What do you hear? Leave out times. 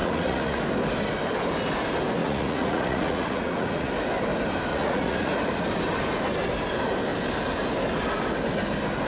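Norfolk Southern freight train of bathtub gondola cars rolling past at close range: a loud, steady rush of steel wheels on rail with scattered clicks.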